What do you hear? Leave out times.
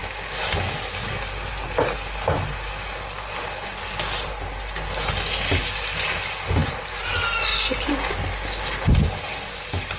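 Fried rice sizzling in a stainless steel pot as a wooden spoon stirs and scrapes through it, with frequent sharp knocks of the spoon against the pot.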